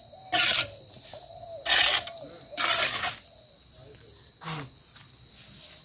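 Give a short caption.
Scraping strokes against a hollow concrete block wall as the mortar is worked.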